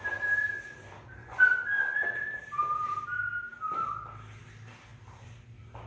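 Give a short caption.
A man whistling a tune in a string of clear held notes.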